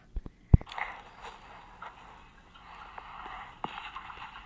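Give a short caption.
Harsh, crackling noise of a video soundtrack sped up hundreds of times over.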